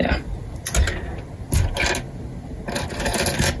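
Small plastic LEGO pieces clicking and clattering as a hand picks through a loose pile of minifigure parts: a few separate clicks, then a quick run of clicks near the end.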